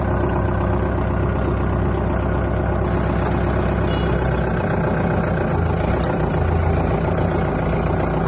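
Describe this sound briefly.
Compact tractor engine running at a steady speed while the tractor is driven, heard up close from the driver's seat.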